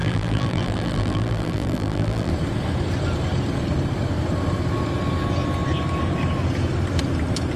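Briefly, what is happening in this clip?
Several small single-engine propeller planes (Van's RV kit aircraft) taxiing past at low power, their piston engines making a steady, even drone.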